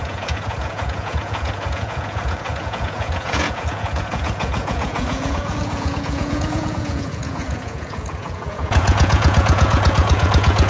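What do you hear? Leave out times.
Single-cylinder diesel engine of a homemade công nông truck running with a steady, evenly pulsing chug.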